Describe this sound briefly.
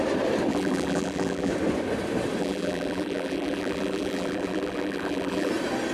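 Freight cars (tank cars and covered hoppers) of a manifest train rolling past close by: steady wheel-on-rail noise with a deep rumble.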